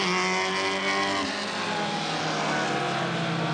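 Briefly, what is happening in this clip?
Several race cars, mostly VW Beetles with air-cooled flat-four engines, running hard together through a corner, their engine notes rising and falling over one another.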